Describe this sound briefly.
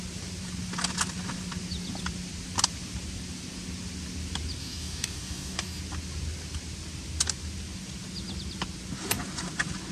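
Steady low motor hum with a few sharp knocks scattered through it, and faint high bird chirps.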